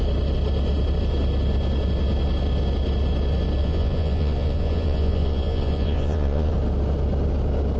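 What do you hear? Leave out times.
Helicopter in cruising flight heard from inside the cabin: a loud, steady turbine-and-rotor drone with a deep hum underneath.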